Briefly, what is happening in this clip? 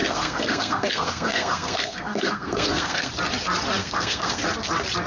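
Wet squelching and clicking of marinated pork pieces being kneaded by hand in a plastic bowl.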